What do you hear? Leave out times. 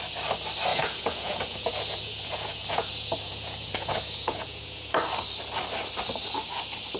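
Hatchet working a rough wooden slab.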